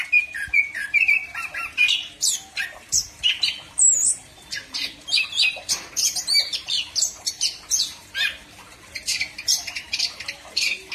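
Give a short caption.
Chestnut-capped thrush singing: a near-continuous run of rapid, varied chirps, whistled glides and warbled phrases, high-pitched. A faint steady hum lies underneath.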